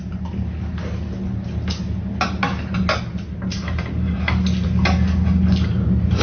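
Spoons and chopsticks clinking and scraping against bowls and a stew pan during a meal, in scattered sharp clicks, over a steady low hum.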